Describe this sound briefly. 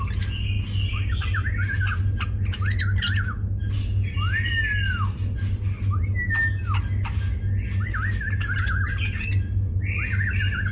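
White-eared bulbul singing.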